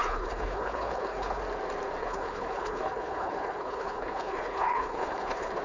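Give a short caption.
Tomatoes, onions and ginger sizzling and simmering in a wok while a wooden spoon stirs and scrapes through them.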